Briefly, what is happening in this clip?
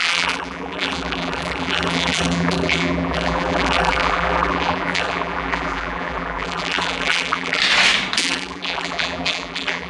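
Irregular knocks, taps and scrapes of plastic window packers being handled and pushed into the bottom corner of a UPVC window frame to toe and heel it square.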